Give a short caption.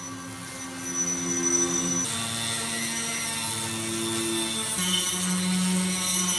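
A small power tool running steadily, with a motor whine over a grinding rasp.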